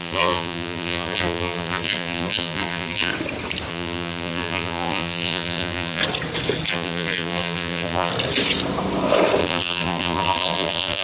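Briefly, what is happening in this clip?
Close-miked eating of a seafood boil: shrimp and crab in thick sauce being bitten and chewed. Scattered short sharp crackles and clicks come from the shells being bitten, with some quick clusters of them.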